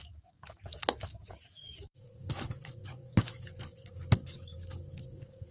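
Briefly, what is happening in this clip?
Hands kneading soft, sticky potato donut dough: faint, irregular squishing and little sticky clicks, over a low steady background hum.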